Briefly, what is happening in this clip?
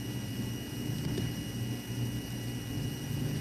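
Light, irregular clicking of typing on a computer keyboard, over a steady low hum.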